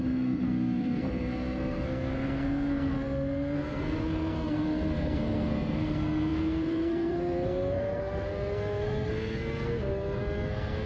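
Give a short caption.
Honda CBR1000RR-R Fireblade's inline-four engine at racing speed, pitch climbing under acceleration and sagging through corners, with sudden jumps in pitch as the rider shifts gears.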